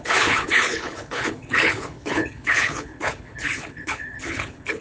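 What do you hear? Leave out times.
A cow being milked by hand.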